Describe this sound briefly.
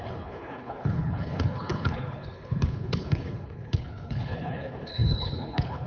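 A volleyball bounced several times on a wooden gym floor between rallies, with sharp sneaker squeaks and players' voices in an echoing sports hall.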